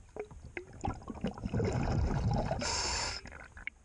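A scuba diver breathing underwater through a regulator. Exhaled bubbles rumble and gurgle from just under two seconds in, followed by a short hiss of inhalation, with small scattered clicks throughout.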